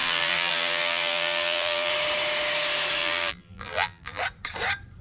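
Metal-working on a freshly hand-sawn aluminium intercooler pipe: a steady harsh rasp for about three and a half seconds that cuts off abruptly, then a run of short hand-file strokes deburring the pipe's cut edge.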